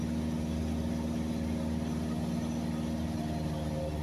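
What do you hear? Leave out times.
Cessna 172S's four-cylinder Lycoming engine and propeller droning steadily in cruise, heard inside the cabin.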